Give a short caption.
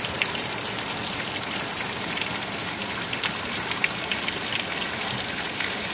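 Heavy downpour of rain on flat roofs: a steady, dense hiss with many individual drop clicks and splashes, even in level throughout.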